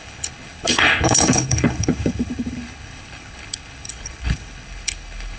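Metal clinks and clatter of slip-joint pliers handled against a small metal part, in a quick flurry about a second in, then a few faint scattered clicks.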